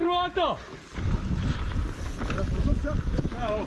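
A downhill mountain bike rolling fast over a dirt trail, heard as a low rumble with wind buffeting a helmet-mounted camera's microphone. It starts about a second in, just after a short call.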